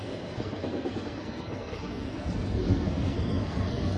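Canadian Pacific double-stack container train's well cars rolling past: a steady rumble of steel wheels on the rails that grows deeper and louder about two and a half seconds in.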